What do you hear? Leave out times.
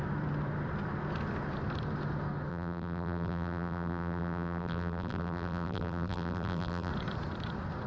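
Interior of a city transit bus cruising at steady speed: a continuous engine drone with road and tyre noise.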